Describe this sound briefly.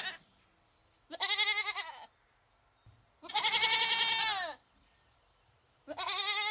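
Goats bleating.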